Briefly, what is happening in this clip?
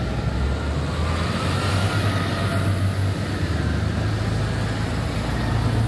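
Diesel engines of large farm tractors running as the tractors drive past one after another, a steady low rumble.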